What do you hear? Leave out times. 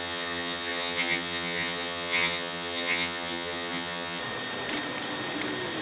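Scattered small clicks, taps and rattles of hands and a screwdriver working on an inverter's metal chassis and circuit boards as it is taken apart.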